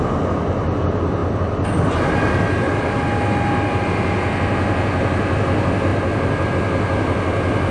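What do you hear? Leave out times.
Siemens ER 20 (class 223) diesel-electric locomotive running while standing, a steady hum with several held tones.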